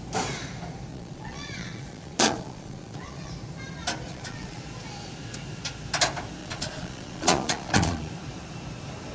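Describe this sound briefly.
Irregular knocks, taps and clicks from hands and tools working on a car's body trim, about a dozen spread unevenly, over a steady low hum.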